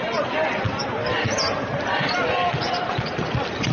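A basketball being dribbled on a hardwood court, several separate bounces, over the steady noise of an arena crowd.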